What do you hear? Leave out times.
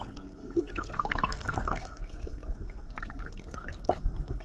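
Water sloshing and gurgling around an underwater camera, with swells of bubbling and scattered small clicks.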